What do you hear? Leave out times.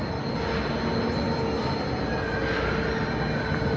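Overhead crane travelling with a suspended locomotive body.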